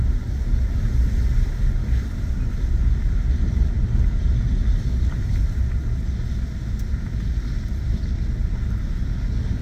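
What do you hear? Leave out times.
Ford F-150 pickup truck driving slowly on a dirt road, heard from inside the cab: a steady, low engine and tyre rumble.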